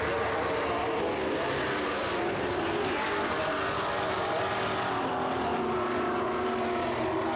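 Several dirt-track race trucks lapping the oval, their engines running together as a steady blend of overlapping engine notes that drift up and down in pitch.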